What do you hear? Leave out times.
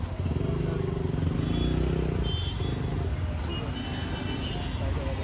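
Congested city-street traffic: engines running among rickshaws, auto-rickshaws, motorbikes and cars.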